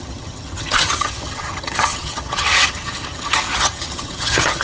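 Pages of a paperback book turned and flicked through by hand: several soft paper rustles, the loudest about a second in.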